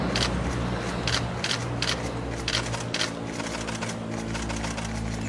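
Camera shutters clicking in irregular single clicks and short pairs, over a steady low hum.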